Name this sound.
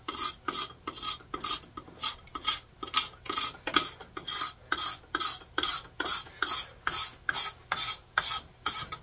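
knife scraping wood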